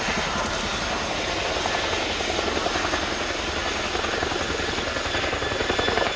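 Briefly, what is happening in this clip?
RAF Boeing Chinook HC2 tandem-rotor helicopter in a two-wheel taxi, rolling on its rear wheels with the rotors under power. The rotors beat in a rapid, even blade slap, with a thin steady turbine whine from the two T55 turboshaft engines above it.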